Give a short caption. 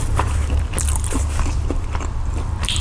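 Close-up eating sounds picked up by a lapel microphone: crunchy bites into a fried egg roll and chewing, with small crackles of the crispy wrapper as it is bitten and torn.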